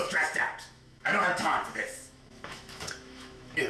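A person's voice in short bursts with pauses between them, with no clear words.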